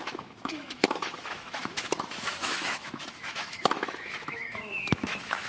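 Tennis rally on a clay court: a ball struck by rackets with sharp pops about once a second, with light scuffing of players' shoes on the clay between shots.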